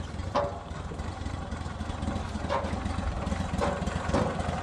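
Gator Tail GTR40XD surface-drive mud motor on a duck boat, running steadily underway. A few sharp knocks sound over the engine, the loudest about half a second in.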